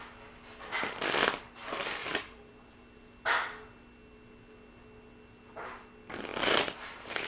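A deck of tarot cards being shuffled by hand in irregular bursts, loudest about a second in and again near the end, over a faint steady hum.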